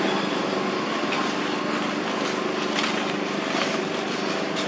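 Steady background noise with a faint low hum, broken by a few brief rustles or clicks.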